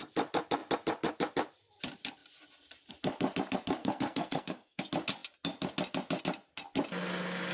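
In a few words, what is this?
power tool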